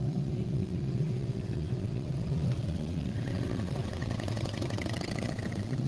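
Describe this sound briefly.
Motorcycle engines running.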